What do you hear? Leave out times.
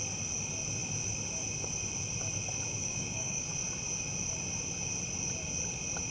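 Steady night chorus of crickets and other insects, a continuous high-pitched drone in several layered bands.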